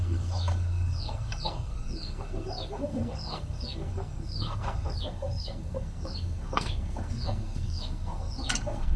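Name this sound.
bird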